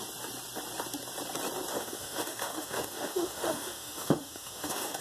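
A wire whisk stirring pudding mixture in a stainless steel bowl, its wires clicking and scraping against the metal in quick, uneven ticks. One louder knock comes about three and a half seconds in.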